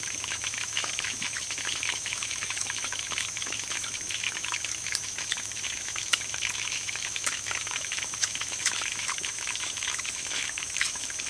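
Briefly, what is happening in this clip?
Dense, steady crackling from a wood cooking fire and the wok heating over it, over a steady high-pitched drone.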